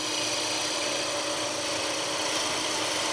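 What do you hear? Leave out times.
A wood lathe turning a wooden handle while a hand gouge cuts the spinning wood. Under the hiss of the cut there is a steady motor hum.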